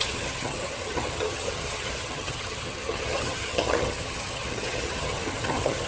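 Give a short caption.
Lamb pieces and sliced onions sizzling steadily as they fry in a pot, with a wooden spatula stirring and scraping through them now and then.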